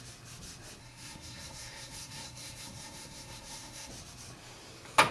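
Whiteboard eraser wiped quickly back and forth across a whiteboard, a steady rubbing hiss of about five strokes a second, ending with a sharp click near the end.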